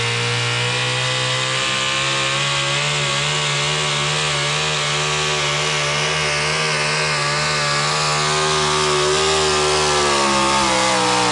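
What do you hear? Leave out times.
Pro stock four-wheel-drive pulling truck's supercharged engine making a full pull: a low rumble.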